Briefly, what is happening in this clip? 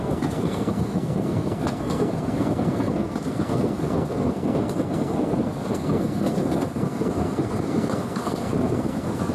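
Heritage train coaches running along the line, heard from an open coach window: a steady rumble of steel wheels on rail with scattered clicks from the rail joints.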